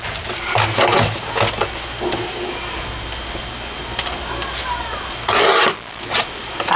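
Metal compass point drawn along a ruler, scoring the paperboard of a milk carton: several short scraping strokes, with a pause in the middle and another longer stroke about five and a half seconds in.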